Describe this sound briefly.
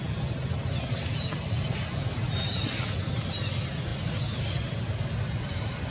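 Outdoor ambience: a steady low rumble, with faint, short high-pitched chirps scattered through it.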